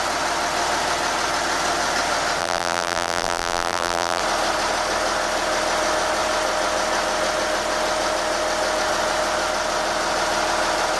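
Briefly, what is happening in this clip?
Yanmar turbo diesel inboard boat engine idling steadily just after a start.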